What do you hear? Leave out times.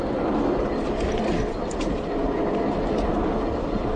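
Sondors MadMods electric bike rolling along at speed: a steady hum from its fat tyres and electric motor, with road rumble, wind on the microphone and a few faint ticks.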